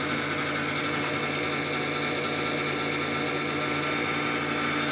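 Desktop computer running with its side panel off: its power-supply and CPU-cooler fans give a steady whir over a low hum.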